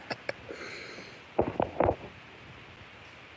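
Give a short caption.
A man laughing: a fast run of short breathy ha's that trails off.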